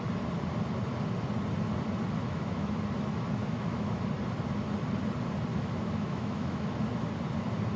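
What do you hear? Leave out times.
Gas furnace running.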